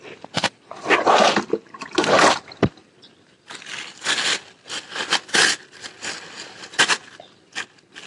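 Crunching and scraping of dry straw and grass being handled, in two louder bursts about one and a half and two and a half seconds in with a sharp click just after, then softer rustles.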